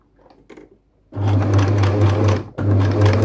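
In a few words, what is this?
sewing machine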